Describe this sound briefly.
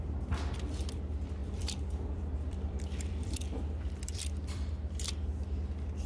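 Plastic clothes hangers clicking and scraping along a clothing rack rail as garments are slid aside one after another, in irregular clicks, over a steady low hum.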